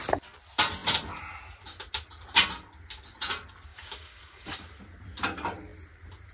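Irregular knocks and clatter from a small wood-burning tent stove being tended by hand, wood and metal handled at the firebox, over a steady low hum.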